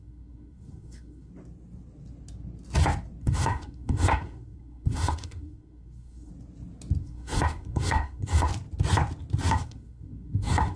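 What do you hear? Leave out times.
Chef's knife slicing Korean radish into thin squares on a wooden cutting board.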